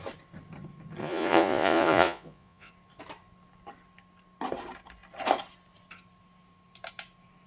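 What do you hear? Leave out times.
Handling noises from unpacking a toy RC bulldozer: scattered clicks and taps of plastic parts and cardboard.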